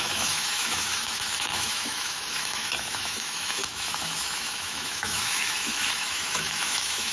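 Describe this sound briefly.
Food sizzling steadily as it dry-fries in a kadai, with a metal spatula scraping and clicking against the pan many times as the pieces are stirred and turned.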